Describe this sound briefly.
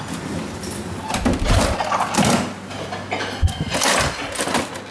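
Refrigerator's bottom freezer drawer pulled open on its slides, with a series of knocks and thumps.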